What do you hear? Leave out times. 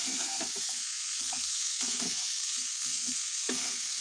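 Potato and green capsicum pieces sizzling in oil in a nonstick kadhai, with a steady hiss.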